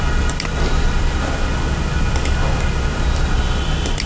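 Sharp computer mouse clicks over a steady low hum and hiss: one about half a second in, a faint one midway, and two in quick succession near the end.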